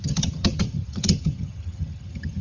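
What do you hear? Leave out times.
Irregular runs of light clicks and knocks from the ratchet strap and milk-crate kayak cart being handled and shifted on the kayak.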